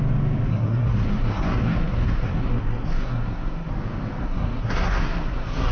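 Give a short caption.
A steady low mechanical drone with a constant hum, under a noisy hiss.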